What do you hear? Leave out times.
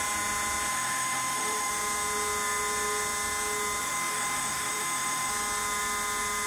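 Small CNC router spindle whining steadily as its bit carves a white foam block. A few fainter tones come and go beneath the steady whine.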